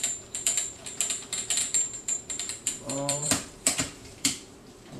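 Pearl H930 hi-hat stand being assembled: rapid metallic clicking and rattling as the pull rod is turned and screwed into the base, thinning to a few sharp clicks after about three and a half seconds.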